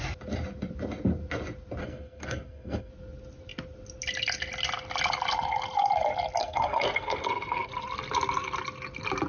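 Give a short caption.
Liquid dripping and trickling.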